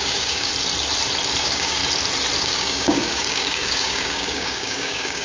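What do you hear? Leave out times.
Hot oil sizzling steadily in a frying pan of tomato slices as beaten eggs are poured in.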